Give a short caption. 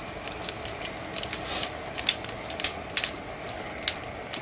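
Burning wood crackling and popping in a wood-fired train kiln's side stoking ports, with scattered sharp pops throughout.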